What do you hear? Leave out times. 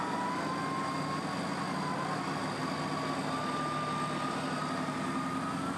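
Off-road vehicle engine running hard under load, with a high whine that wavers up and down in pitch.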